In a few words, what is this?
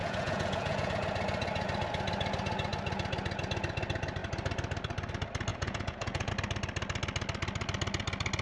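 motorcycle engine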